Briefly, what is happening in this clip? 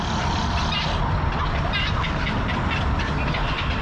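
Egret and heron nesting colony calling from the trees: many short, harsh calls and clicks repeating in a continuous chatter, over a low steady rumble.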